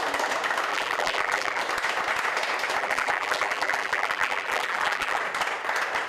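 A small crowd applauding: dense, steady hand clapping.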